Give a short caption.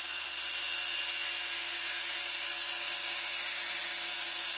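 DeWalt corded jigsaw cutting half-inch PVC trim board.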